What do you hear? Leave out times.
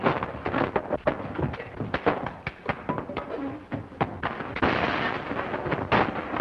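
A scuffle in a cabin.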